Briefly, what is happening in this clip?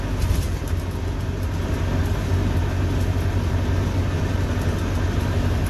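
Detroit Diesel Series 50 engine of a 2001 Orion V city bus heard from inside the cabin: a steady low drone with a few sharp clicks or rattles.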